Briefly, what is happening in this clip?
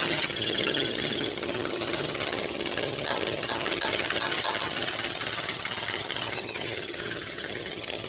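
Mahindra 575 DI tractor's four-cylinder diesel engine idling with a fast, even knock.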